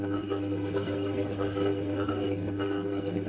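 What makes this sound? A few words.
drill press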